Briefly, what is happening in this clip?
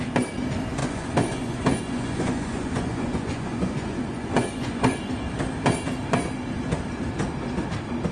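Siemens Vectron electric locomotive pulling away, its traction drive whining in a stack of tones that slowly rise in pitch as it gathers speed.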